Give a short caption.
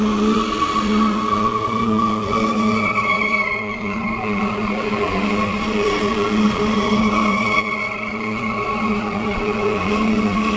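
BMW E30 coupe doing a burnout in donuts: the engine is held at steady revs while the spinning rear tyres screech continuously.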